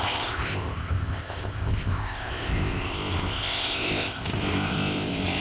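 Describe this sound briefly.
Yamaha ATV engines running, single-cylinder four-strokes: the Grizzly 600 close by, with a Raptor 660 sport quad revving as it slides through the snow. The engine note rises and falls at times.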